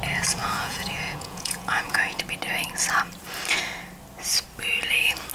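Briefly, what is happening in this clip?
Close-miked ASMR mouth sounds: quick wet clicks, lip smacks and nibbling noises made right at the microphone, mixed with soft whispery breaths.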